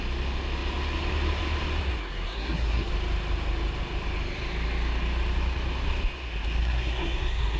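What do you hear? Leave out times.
Go-kart engine running under race load, revving up and easing off again and again, over a steady low rumble.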